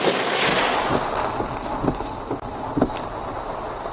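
Wind and heavy rain around a rain-wrapped tornado, heard from inside a car. A steady hiss gives way about half a second in to a lower rumble of wind buffeting, with scattered taps of raindrops striking the windshield.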